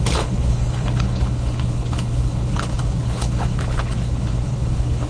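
Two sharp clicks close together at the start, then a few faint ticks, as scissors and a stapled paper page are handled on a desk. A steady low hum runs underneath.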